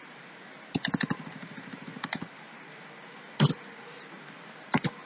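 Computer keyboard keys being pressed: a quick run of taps about half a second in, then a few single taps, one louder than the rest a little past the middle.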